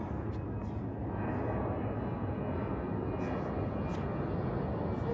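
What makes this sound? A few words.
rumble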